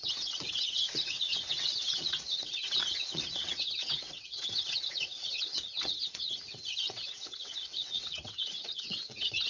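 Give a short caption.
A flock of four-week-old chicks peeping continuously, many high chirps overlapping, with frequent small taps of beaks pecking feed from a plastic trough feeder.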